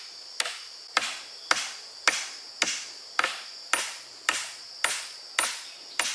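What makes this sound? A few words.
chopping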